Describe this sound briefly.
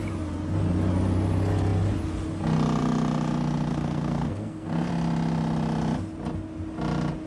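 Diesel engine of an International semi truck pulling through the gears of an 18-speed manual transmission, heard from inside the cab.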